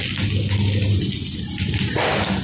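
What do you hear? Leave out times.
Coconut oil sizzling faintly on a dosa pan under frying rice-flour rottis, with scattered small crackles.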